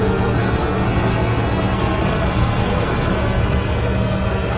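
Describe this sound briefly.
Heavy wrecker's diesel engine running steadily while it pulls on the cable.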